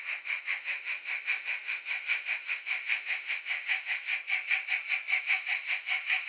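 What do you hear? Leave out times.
H0-scale model steam locomotive's sound decoder chuffing in an even, rapid rhythm as the train runs.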